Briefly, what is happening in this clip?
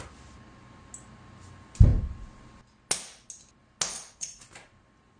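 Hand tools knocking and clinking while heavy-gauge cable ends are prepared.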